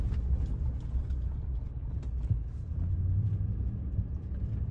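Low, steady rumble of a car driving on a gravel dirt road, heard from inside the cabin, with a few faint knocks from the rough surface.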